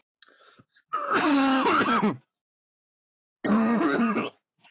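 Two loud, wordless vocal outbursts from a person, each about a second long, the first wavering up and down in pitch, with a silent gap between them.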